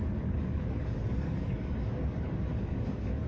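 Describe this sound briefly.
Blackpool tram no. 715 running along its track, heard from inside the passenger saloon as a loud, steady rumble.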